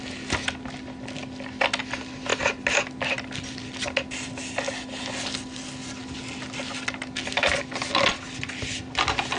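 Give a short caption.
Plastic packaging and bubble wrap crinkling and rustling while vacuum cleaner parts are unpacked and handled, with scattered clicks and knocks of plastic parts.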